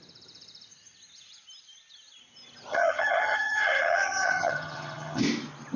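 A rooster crowing once, a cock-a-doodle-doo lasting about two seconds that starts about three seconds in, over faint chirping of small birds. A short bump follows about a second later.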